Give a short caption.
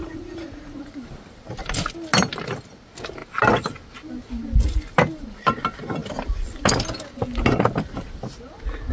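Flat stones knocking and clinking against one another as they are set by hand into a dry-stacked stone wall.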